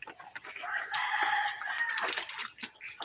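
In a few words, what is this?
rooster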